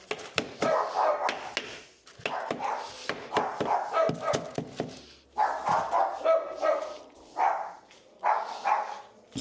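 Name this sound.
dog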